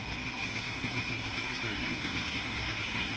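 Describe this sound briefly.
Snowmobile engine running under way.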